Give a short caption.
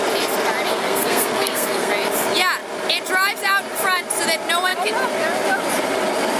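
IndyCar race cars' Honda V8 engines running on the oval.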